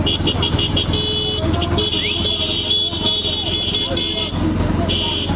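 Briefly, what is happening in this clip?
Racing bullock carts with shouting voices over a steady low rumble of vehicle engines. Shrill high-pitched blasts sound.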